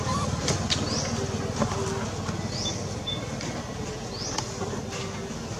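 A short, high, rising chirp repeated about every second and a half, with a few faint clicks, over quiet outdoor background sound.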